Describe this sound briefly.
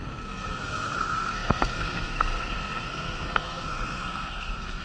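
Wheelchair rolling over brick and asphalt paving.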